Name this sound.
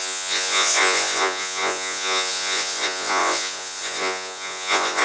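stirring in pan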